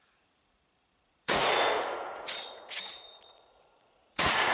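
Pump-action shotgun with a duckbill choke firing twice, about three seconds apart: a round of #8 birdshot, then one of buckshot. Each blast echoes and fades, and the pump is racked back and forward between the shots with two sharp clacks.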